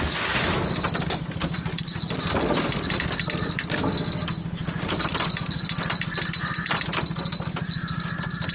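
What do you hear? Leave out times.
Fishing reel and tackle rattling and ticking as a hooked fish is reeled in and netted, with a few sharp knocks and a steady low hum underneath.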